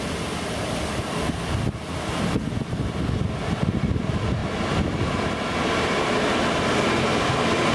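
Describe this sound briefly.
A freight train passing through a station.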